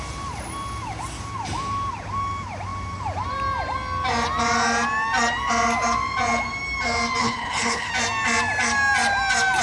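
Fire apparatus sirens: one siren on a fast yelp, about two sweeps a second. About four seconds in, a second siren joins with a slow rising and falling wail, along with repeated blasts of a low horn, and the sound grows louder.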